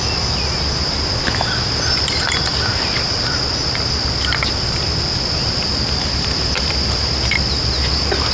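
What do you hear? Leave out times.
Steady high-pitched chorus of insects in a grass field, two constant shrill drones, over a low steady rumble, with a few faint clicks scattered through.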